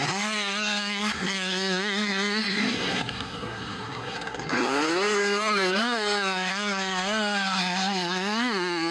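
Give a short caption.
Small two-stroke youth motocross bikes revving hard and rising and falling in pitch as they accelerate and shift through the corners, one bike passing after another.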